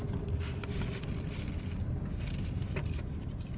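Steady low rumble of a car heard from inside the cabin, with a faint hum, light crinkles of a paper food bag and a few small clicks.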